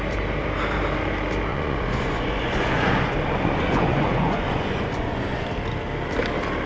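Riding noise on a Honda Grazia 125 cc scooter: a steady rush of wind and road noise over the engine running at cruising speed.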